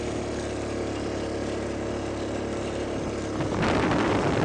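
A vehicle engine running steadily while riding along. Nearly four seconds in, a loud burst of rushing noise rises over it and lasts to the end.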